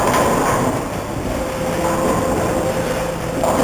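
Bowling alley din: balls rolling down the lanes and pins clattering, with a louder burst of crashing near the end.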